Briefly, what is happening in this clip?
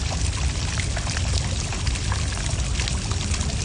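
Small rock fountain: several low water jets splashing steadily onto stones.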